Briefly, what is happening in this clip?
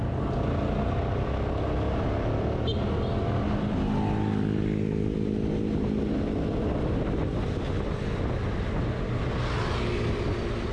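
Motorcycle engine running while riding along a road, a steady low rumble mixed with wind noise on the microphone.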